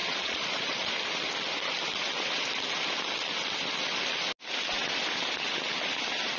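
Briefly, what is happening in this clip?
Steady rain falling on tropical forest foliage, an even dense hiss.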